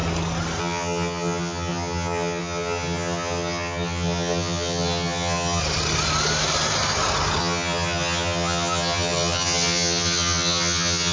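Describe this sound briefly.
Motor vehicle noise.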